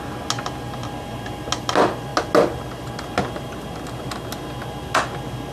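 A few separate sharp clicks, irregularly spaced, with the loudest about one and a half seconds in, half a second later, and near the end, from a hand ratchet with a flathead bit being worked on a tight case screw.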